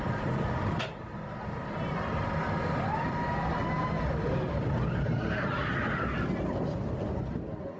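Zierer kiddie roller coaster train running along its steel track with a steady low rumble of wheels. A sharp click comes about half a second in, after which the rumble is a little quieter.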